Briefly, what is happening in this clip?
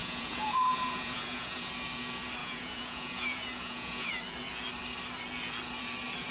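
Electric nail drill with a carbide bit, running at its lowest speed and filing product off a fingernail. A steady motor hum sits under a high whine that wavers up and down as the bit presses on and eases off the nail.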